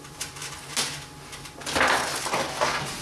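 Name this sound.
wall decal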